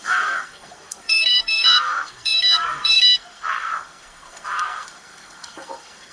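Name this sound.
bird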